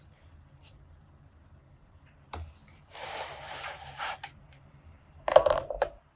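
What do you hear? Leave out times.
Nahvalur Nautilus fountain pen's double broad steel nib scratching faintly across paper in many short strokes as letters are written.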